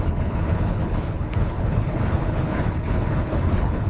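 Car driving on a sealed road, heard from inside the cabin: a steady low rumble of tyres and engine.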